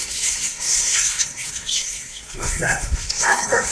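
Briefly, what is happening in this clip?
Black plastic mulch film rustling and crackling as it unrolls from the roll of a hand-pulled mulch-laying machine rolling over the soil, with scattered low bumps and a few short calls.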